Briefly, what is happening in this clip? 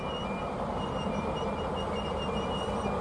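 DB V 60 diesel shunting locomotive passing slowly while hauling passenger coaches: its V12 diesel engine running steadily, growing louder as it draws near. A thin, high squeal comes and goes above it.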